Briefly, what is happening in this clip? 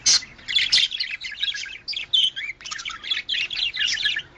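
Budgerigars chattering and warbling without a break: a dense stream of rapid chirps, clicks and squawks from several birds at once.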